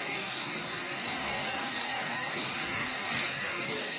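Electric pet grooming clippers running steadily while shaving a dog's coat.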